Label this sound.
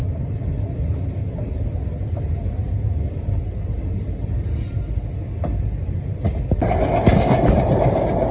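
train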